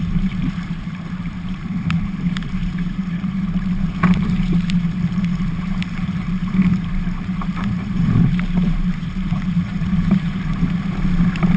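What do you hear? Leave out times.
Wind and rushing water around an Albacore sailing dinghy moving fast, heard through a waterproof camera housing, with scattered ticks.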